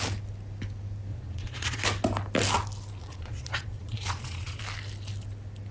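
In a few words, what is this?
bubble wrap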